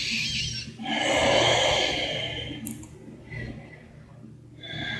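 A woman breathing audibly: a slow breath out lasting about two seconds, a faint click about three seconds in, then a quiet breath in building near the end.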